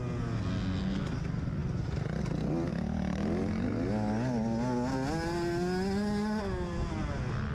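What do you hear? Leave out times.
Dirt bike engine heard from the bike itself, revving up and dropping back again and again as the rider accelerates, shifts and rolls off the throttle around a motocross track, with wind rush on the microphone.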